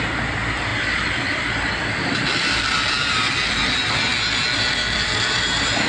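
Handheld angle grinder running and grinding on a steel pipe and flange, a steady grinding noise that brightens about two seconds in as the disc bites harder into the metal.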